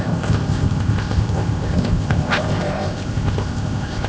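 Rumbling wind and handling noise from a phone carried by a running person, with scattered light knocks. A short held, pitched tone sounds right at the start and again a little past halfway.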